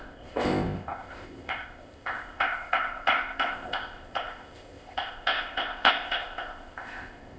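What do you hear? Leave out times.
Kitchen knife chopping on a wooden cutting board.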